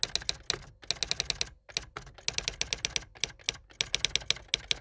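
Typewriter keys striking in quick runs of sharp strokes, with short pauses between the runs, then stopping.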